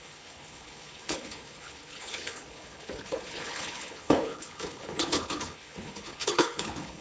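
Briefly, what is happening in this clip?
Stainless-steel cookware and utensils clink and clatter again and again: a colander insert, a pot and the metal sink. Under them runs a steady sizzle of pork steak frying in a pan.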